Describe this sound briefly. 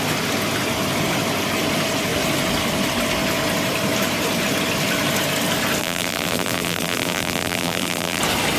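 Steady trickling and pouring of running water into a koi pond, with a faint steady hum.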